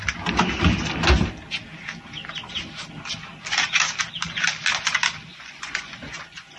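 Dogs' claws clicking and tapping on a laminate floor in scattered clusters, with a few dull thumps about half a second in.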